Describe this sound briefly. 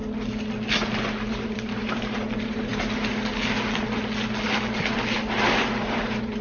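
Steady hum from the motor of a Rock 'n Play infant rocking sleeper. Over it come rustling and a click as a leather tote and its plastic and tissue packing are handled.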